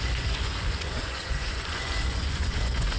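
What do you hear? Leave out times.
Shrimp and garlic sizzling and crackling in a cast-iron skillet as a wooden spatula stirs them, over a low steady rumble.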